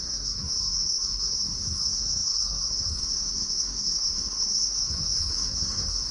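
Insects trilling in one steady, unbroken high-pitched drone, with a faint low rumble beneath.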